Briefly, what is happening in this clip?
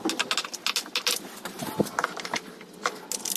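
Small metal hand tools and parts being handled: scattered clinks and clicks.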